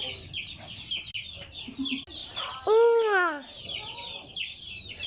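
Chickens clucking and peeping almost without a break, many short high chirps overlapping, as the flock waits to be fed. About two and a half seconds in comes one louder drawn-out call that rises and then falls.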